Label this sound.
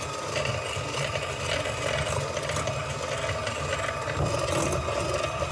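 hand mixer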